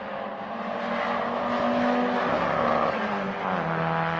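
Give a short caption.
Racing cars' engines on a circuit, passing one after another. Each grows louder to a peak and drops in pitch as it goes by.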